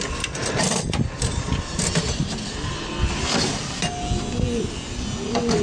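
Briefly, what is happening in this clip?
Domestic pigeons cooing continuously, several birds overlapping. Sharp metallic clicks and rattles come from a loft compartment's wire-grille door being handled and opened.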